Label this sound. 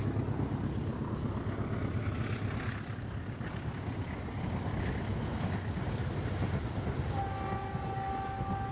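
train horn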